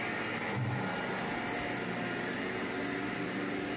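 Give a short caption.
Vacuum cleaner running steadily.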